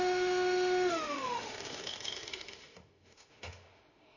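Electric hand mixer beating eggs and powdered sugar in a bowl, its motor humming steadily at one pitch. About half a second in it is switched off and the hum falls in pitch as the motor spins down. A light knock comes near the end.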